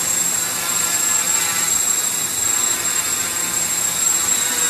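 Quadcopter's four Emax brushless motors and 10-inch propellers running steadily as it hovers low, a constant buzzing whir with a thin high whine above it.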